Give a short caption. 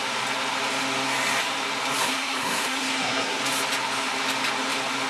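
A steady machine-like hum, with faint scratches of a pencil drawing lines along a plastic ruler on paper.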